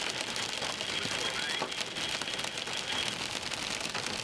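Heavy rain beating on a moving car's windshield and roof, heard from inside the cabin: a loud, dense hiss packed with sharp ticks of drops striking.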